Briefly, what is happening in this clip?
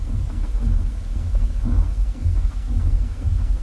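Continuous uneven low rumble of a Hobie Revolution 16 pedal kayak under way through calm water, with faint light ticks scattered throughout.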